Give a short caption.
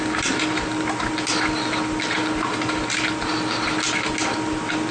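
Irregular light clicks and taps of a Stihl 500i chainsaw's sprocket cover and chain being handled as the cover is fitted back over the bar by hand.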